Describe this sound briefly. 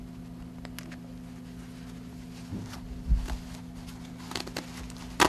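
A zipper slider being started onto plastic zipper teeth, with a few faint clicks and rustles.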